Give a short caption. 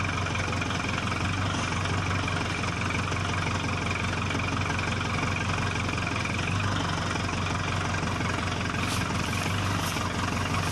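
Kubota MU4501 tractor's four-cylinder diesel engine running steadily while the tractor pulls a seed drill across the field.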